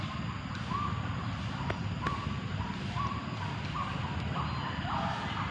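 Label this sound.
bird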